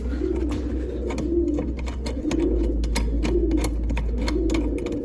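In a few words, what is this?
pigeon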